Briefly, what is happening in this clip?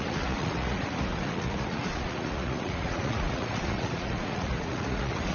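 Water rushing steadily through a concrete storm sewer tunnel, a loud, even noise.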